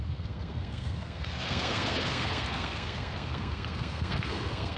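Small sea waves washing onto a rocky shore, one wash swelling about one and a half seconds in, with wind rumbling on the microphone.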